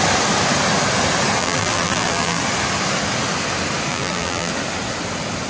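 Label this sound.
stream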